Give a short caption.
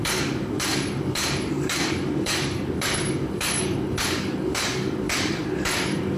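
Hand hammer striking a red-hot rail-steel axe head clamped in a vise.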